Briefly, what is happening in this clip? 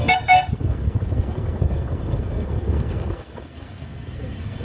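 Two short vehicle horn honks.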